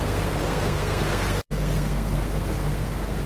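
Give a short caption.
Fishing boat's engine running steadily underway, a low even drone under the rush of water and wind buffeting the microphone.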